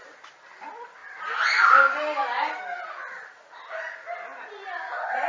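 Indistinct, excited human voices mixed with animal cries, with a loud, high-pitched cry about one and a half seconds in.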